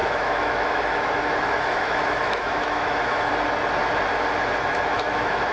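Colchester Student 1800 geared-head lathe running with its spindle turning, a steady mechanical whine of gears and motor with a few faint clicks. It runs evenly, without knocks or changes in speed.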